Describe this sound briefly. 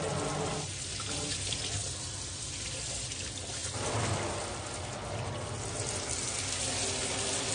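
Water running steadily from a pull-out sink sprayer, spraying over a small monkey's wet fur and into a bathroom sink.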